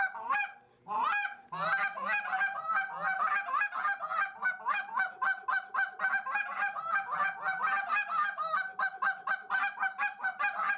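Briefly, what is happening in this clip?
Hand-held goose call blown in imitation of Canada goose honks. It starts with separate loud honks, each breaking sharply upward in pitch, often in pairs with pauses between.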